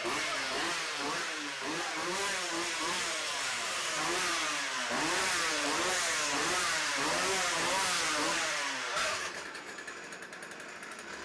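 Chainsaw engine being revved over and over, its pitch rising and falling about once a second. About nine and a half seconds in it drops to a quieter, steadier sound with a low hum.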